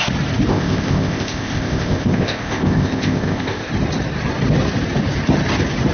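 Heavy hailstorm: a dense low rumble with many quick knocks and thuds of large hailstones striking parked cars and the pavement, a few sharper impacts standing out.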